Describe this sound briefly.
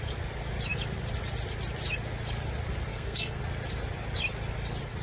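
Vinous-throated parrotbills calling: scattered short high chirps and several quick runs of three or four arched notes.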